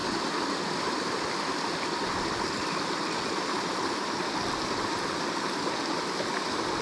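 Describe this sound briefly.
Small creek running over a rocky riffle into a pool: a steady rush of water.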